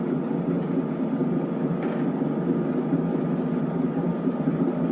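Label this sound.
dough mixer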